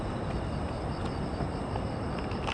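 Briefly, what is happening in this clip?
Insects chirping in a fast, even pulse high above a steady low rumble of city traffic.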